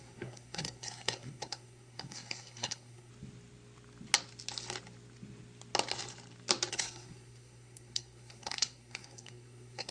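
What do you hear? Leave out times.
Dry, crumbly recycled soap being cut with a utility knife and crumbled between the fingers: irregular crisp crunches and crackles, with a low steady hum beneath.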